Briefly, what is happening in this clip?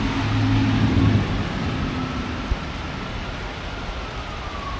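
Steady heavy rain with thunder.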